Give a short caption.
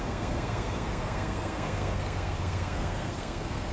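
Steady city street traffic noise: a continuous low rumble of passing vehicles under a dense street hiss.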